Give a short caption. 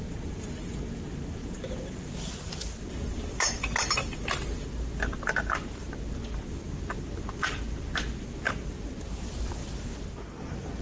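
Light clicks and taps of hard plastic as a small desk humidifier is handled and set up, switched on by its button.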